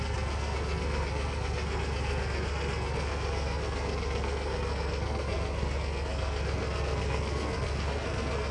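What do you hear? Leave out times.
Fendt Farmer 2 DE vintage tractor's engine running steadily with a loud, even low hum, heard from the driver's seat.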